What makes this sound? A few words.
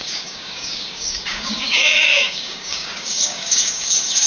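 goat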